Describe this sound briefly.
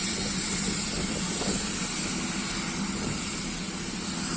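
Embraer A-29 Super Tucano's single turboprop engine running as the aircraft taxis along the runway.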